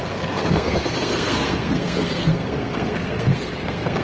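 Wind buffeting the microphone and water slapping against the hull of an offshore fishing boat, with one short sharp knock about three and a half seconds in.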